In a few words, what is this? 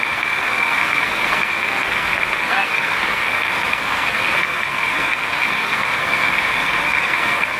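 fire truck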